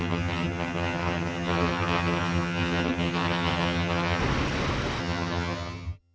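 Wind rushing over the microphone of a moving motorcycle, with the engine humming steadily underneath. It cuts off suddenly about five and a half seconds in.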